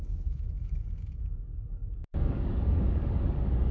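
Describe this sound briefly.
Road noise inside a moving car: a low rumble from the engine and tyres on a town street.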